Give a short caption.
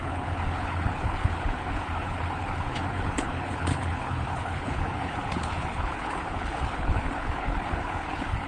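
Steady background hiss and low hum, with scattered light clicks and scrapes as a cardboard tube is handled and cut with a snap-off utility knife.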